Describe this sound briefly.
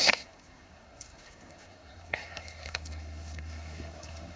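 Hands handling wire and a plastic heat-shrink crimp butt connector while a stripped wire is pushed into it.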